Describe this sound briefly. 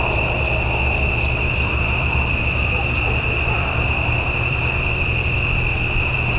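Night chorus of crickets trilling steadily on one high continuous tone, with soft rustling now and then.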